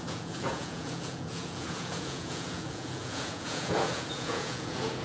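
Disposable plastic apron being taken off, a steady rustling and crinkling of thin plastic with a few faint crackles.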